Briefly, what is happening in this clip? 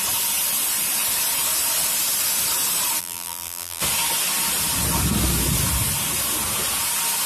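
Sawmill band saw running and cutting a log on its carriage.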